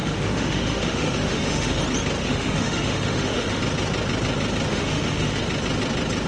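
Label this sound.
jet engine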